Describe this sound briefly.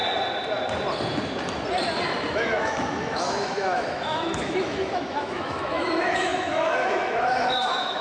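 A basketball game on a hardwood court in a large, echoing gym: a ball being dribbled and bounced, with shoes squeaking on the floor in short high squeals several times. Players and spectators are calling and chattering throughout.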